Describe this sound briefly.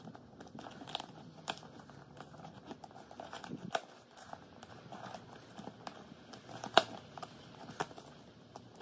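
Cardboard box's zip tear strip being pulled and torn away, with a few sharp clicks.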